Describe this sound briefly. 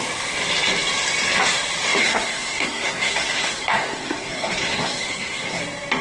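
Chicken in a tomato-and-yogurt masala sizzling as it is fried on full flame, stirred with a wooden spoon in a heavy-bottomed metal pot. Scattered knocks and scrapes of the spoon against the pot run over the steady sizzle.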